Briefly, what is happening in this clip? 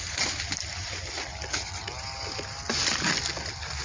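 Sugarcane stalks being cut: dry cane leaves rustling.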